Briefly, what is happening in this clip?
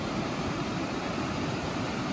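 Rushing whitewater of a mountain river.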